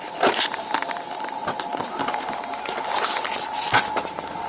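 Alpine coaster sled running down its steel tube rails: a steady whine from the wheels on the track, with sharp clicks and knocks at intervals and a hiss of rushing air.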